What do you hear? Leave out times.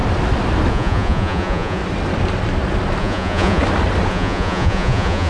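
Wind rushing over the microphone of a handlebar-mounted camera on a moving bicycle, a steady low noise.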